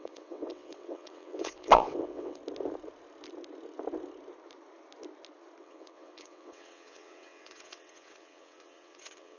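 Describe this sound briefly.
Ride noise of a bicycle on the road.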